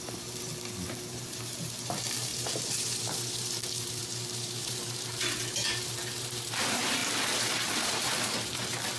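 Fork scraping and tapping wet, drained sauerkraut out of a wire-mesh strainer onto a sausage in a bun, with a few light clicks, and a louder stretch of scraping noise from about six and a half seconds in. A steady low electrical hum runs underneath.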